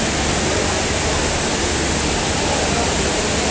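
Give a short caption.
The Dubai Mall's multi-storey indoor waterfall rushing.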